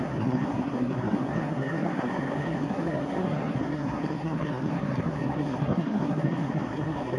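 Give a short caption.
Bell 206 JetRanger helicopter's Allison turboshaft engine and rotor running steadily, heard from inside the cabin: a loud, dense din with a faint steady whine above it.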